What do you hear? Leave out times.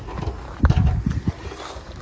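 Scattered clicks and knocks of a car bonnet being unlatched, lifted and propped open, with a few low thuds from handling the bonnet.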